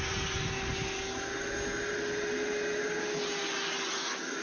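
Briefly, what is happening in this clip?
Vacuum cleaner running steadily, a constant motor whine over rushing air, as its hose brush attachment is drawn along a yellow Labrador's coat.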